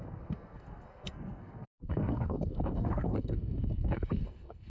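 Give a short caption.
Wind buffeting the camera's microphone in a steady low rumble with gusts.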